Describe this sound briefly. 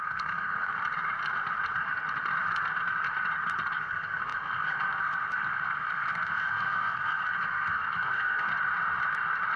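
LGB garden-scale train running on its track, heard from a car of the train itself: a steady rolling hiss and rumble from the wheels and drive, with light irregular clicks.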